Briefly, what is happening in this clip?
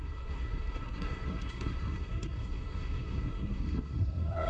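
Electric mountain bike descending rough, snowy moorland: a steady rush of wind on the handlebar camera's microphone mixed with tyre and trail noise and scattered rattles from the bike.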